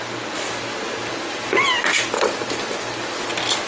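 Kittens almost four weeks old giving short, high mews while play-fighting: one at the start and another just before two seconds in, with a few sharp scrabbling clicks of paws and claws around two seconds and again near the end.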